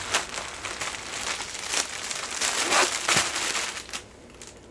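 Thin plastic packaging crinkling and rustling as a folded cat tunnel is pulled out of its wrapper by hand, dying down about four seconds in.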